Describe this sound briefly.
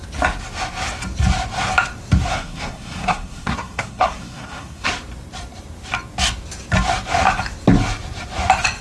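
Rolling pin rolling out a sheet of puff pastry dough.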